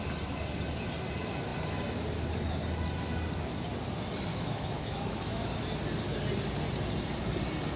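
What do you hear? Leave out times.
Outdoor city ambience: a steady wash of distant traffic.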